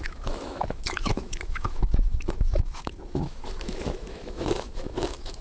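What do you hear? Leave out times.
Hard ice dusted with matcha powder being bitten and chewed close to a clip-on microphone.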